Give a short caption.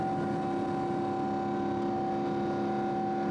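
Boeing 777-200ER turbofan engines at takeoff thrust, heard from inside the cabin: a loud, steady drone with a constant high whine over lower steady tones.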